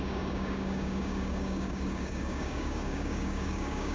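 A vehicle engine running with a steady low rumble, with a steady hum over it that fades out about halfway through.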